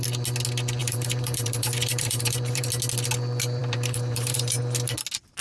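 Light metallic clicks and clinks of steel parts being worked back into the lower die seat of a Beaudry Peerless power hammer, over a steady low hum. The sounds stop abruptly about four and a half seconds in.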